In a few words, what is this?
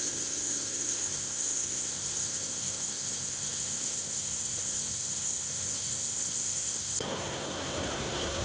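model steam locomotive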